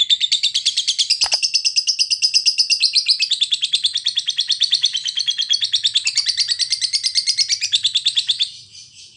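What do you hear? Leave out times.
A lovebird's ngekek.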